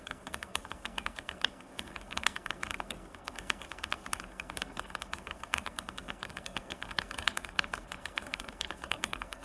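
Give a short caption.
Fast typing on an Akko SPR67 mechanical keyboard fitted with lubed Taroball switches, an FR4 plate and PBT keycaps: a dense run of keystroke clacks.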